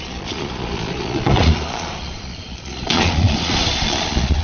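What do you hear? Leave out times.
BMX bike rolling over a timber boardwalk and off a kicker ramp, with rider and bike splashing into the lake.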